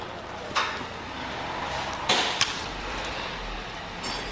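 Plastic clips being pried and snapped off the inside of a plastic car bumper cover: about four sharp snaps and clicks, the loudest a little past two seconds in.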